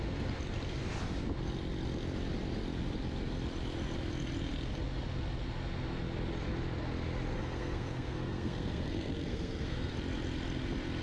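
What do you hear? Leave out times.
Motorbike engine running at a steady cruising speed while riding, with wind rushing over the microphone.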